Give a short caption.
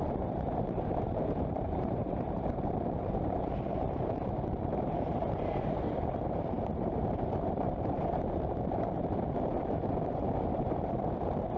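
Steady wind rush and road noise from a Kawasaki Versys motorcycle moving at speed, buffeting the camera microphone.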